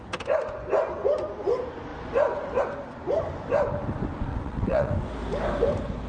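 A dog barking repeatedly in short barks, about two a second, with a few sharp clicks near the start.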